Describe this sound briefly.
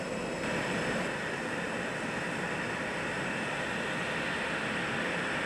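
Twin-turbofan jets at an airport.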